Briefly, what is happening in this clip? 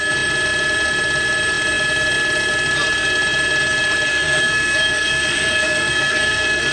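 Helicopter noise heard from inside the aircraft: a steady machine drone with several constant high whining tones, unchanging throughout.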